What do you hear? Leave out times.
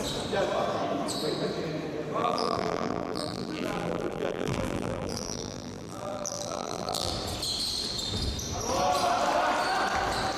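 Basketball game in a large, echoing gym: the ball dribbled and bouncing on the court floor, shoes squeaking, and players calling out to each other at times.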